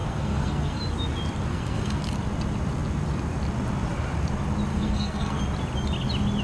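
Steady low rumble of outdoor ambience, with faint high bird chirps a few times and a couple of light clicks about two and a half seconds in.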